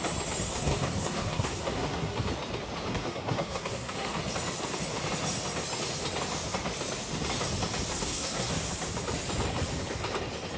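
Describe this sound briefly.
Freight train hauled by a JR Freight EF210 electric locomotive passing close by.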